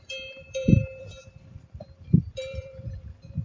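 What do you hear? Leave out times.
Cowbells on grazing cattle clanking irregularly as the animals move about, each strike ringing with a metallic tone.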